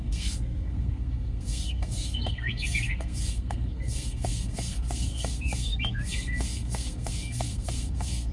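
Small hand trowel scraping and shovelling sand in and around a plastic tray, in repeated short strokes about two to three a second. There are faint chirps under it, and a cat's meow begins right at the end.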